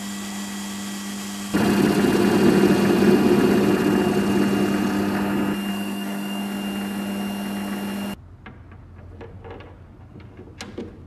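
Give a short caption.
Small electric power tool motor running steadily in two long runs.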